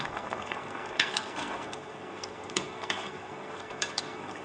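Bitter gourd curry bubbling in a clay pot while a spoon stirs it, with a steady hiss from the simmering curry and a few sharp clicks of the spoon against the pot.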